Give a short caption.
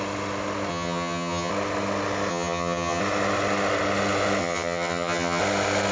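A powered parachute's engine and caged pusher propeller running with a steady drone, growing steadily louder as the craft descends and comes in to land.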